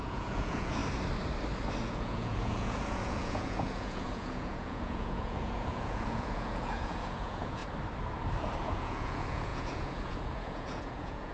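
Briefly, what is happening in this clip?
Road traffic.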